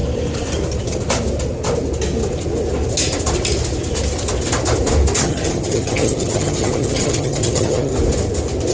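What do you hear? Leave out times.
A flock of domestic pigeons cooing, a steady overlapping chorus of coos, with a few sharp clicks scattered over it.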